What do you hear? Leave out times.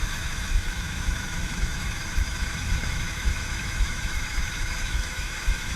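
Electric Babetta moped's brushless Axi outrunner motor and its controller running at cruising speed, making a steady whine of several high tones. Wind rumbles and buffets the camera microphone underneath it.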